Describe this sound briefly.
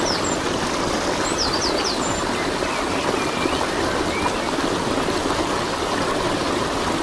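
Steady rushing of flowing water, like a stream, with high bird chirps over it.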